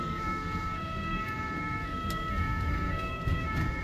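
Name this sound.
ambulance siren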